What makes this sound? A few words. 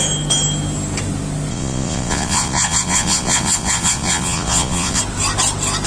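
file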